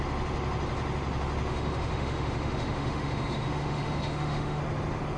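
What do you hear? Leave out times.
Caterpillar 3406 inline-six diesel in a 1994 Ford L9000 truck, running steadily as the truck drives down the road.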